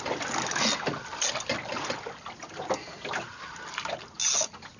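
Water splashing and sloshing around a small open fishing boat in irregular bursts.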